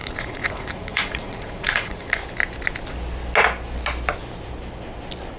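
Chopsticks tapping and clicking against a small glass cup as mayonnaise-and-ketchup dip is stirred: a scatter of light clicks, with one louder knock about three and a half seconds in.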